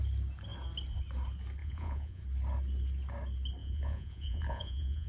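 Lions close by making a run of short, repeated sounds, about two a second, over a steady low hum.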